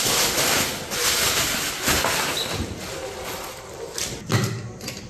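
Rustling and handling noises as a plastic motorcycle top box and its packaging are moved about, with a few sharp knocks near the end.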